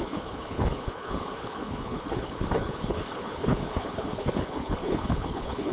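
Passenger train coaches running at speed on the track, heard from an open door: a steady rumble of wheels on rails with irregular heavy knocks.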